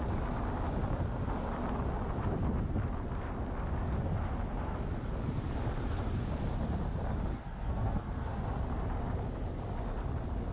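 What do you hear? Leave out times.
Steady wind rush buffeting the microphone of a camera riding along on a bicycle, mixed with the noise of car traffic in the lane alongside.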